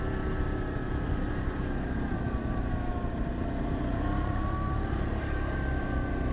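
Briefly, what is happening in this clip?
CFMoto X8 ATV engine running under way, its note rising and falling gently with the throttle over a steady low rumble.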